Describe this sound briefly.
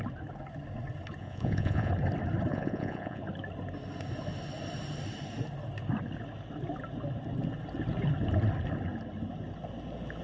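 Scuba diving heard underwater: breathing through a regulator, with three short hisses and low bubbling rumbles of exhaled air in between.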